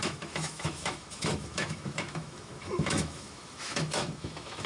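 Irregular clicks and knocks of sheet metal and plastic clips as the rear panel of a Sony CDP-CX350 CD player is worked by hand to free its bracket hooks from their holes, the sharpest knock about three and a half seconds in.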